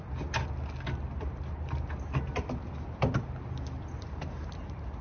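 Scattered metallic clicks and knocks of an unbolted brake caliper being handled and moved off the rotor, the loudest knock a little past the middle, over a steady low background rumble.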